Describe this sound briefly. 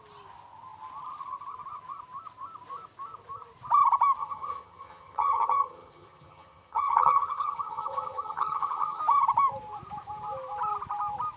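Zebra dove (perkutut) cooing: phrases of rapid, trilling short notes repeated again and again.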